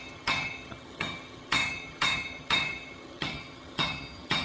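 Hand hammer striking white-hot wrought iron on an anvil, forge-welding a separately made axe eye to the blade body: a steady run of blows about two a second, each with a short metallic ring.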